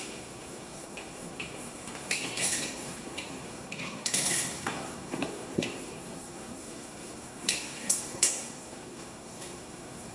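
Whiteboard duster rubbing across a whiteboard, erasing it in a series of short wiping strokes with a few light knocks in between.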